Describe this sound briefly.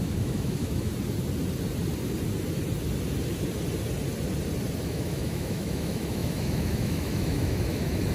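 Heavy storm-driven ocean surf breaking onto a sandy beach: a steady low rumble of crashing waves with the hiss of foam washing up the sand.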